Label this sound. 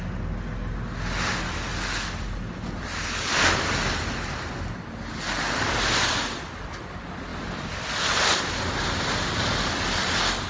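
boat bow wave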